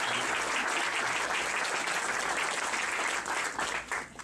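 Room audience applauding, with many hands clapping at once, dying away near the end.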